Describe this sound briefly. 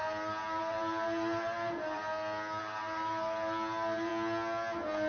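Sport motorcycle engine running flat out on a dyno rolling road.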